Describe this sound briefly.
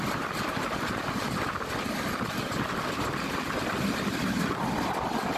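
Passenger train running at speed, heard from an open carriage doorway: a steady, loud rumble and rattle of the wheels on the rails, mixed with rushing air.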